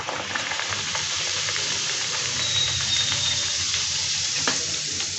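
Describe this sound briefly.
Whole-wheat puri dough deep-frying in hot oil in a kadhai.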